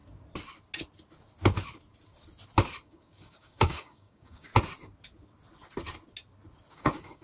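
Knife slicing cooked beef steak on a plastic cutting board, the blade knocking faintly on the board about once a second.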